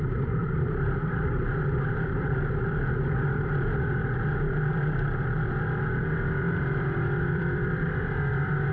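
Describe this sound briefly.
Ford Crown Victoria race car's V8 engine running hard, heard from inside the cockpit over a steady roar of road and dirt noise.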